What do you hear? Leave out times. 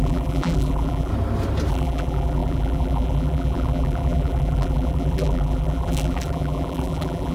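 Mitsubishi Aero Midi bus's 6D15 turbo diesel engine idling steadily.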